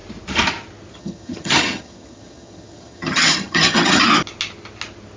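Household things being handled: a few short knocks and clatters, the loudest a sharp knock about three seconds in, followed by about a second of scraping.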